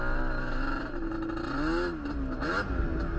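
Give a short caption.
Sport quad engine revving up and down as the throttle is opened and closed while riding.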